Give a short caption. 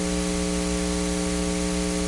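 Steady electrical mains hum with a buzzy edge and a little hiss, unchanging throughout.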